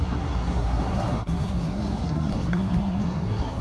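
Steady low outdoor rumble with a steady low hum in the middle, and a single sharp click about one and a half seconds in.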